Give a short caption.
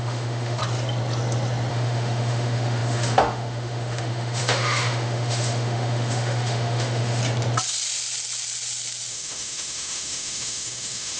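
Diced green bell pepper sautéing in a hot pan.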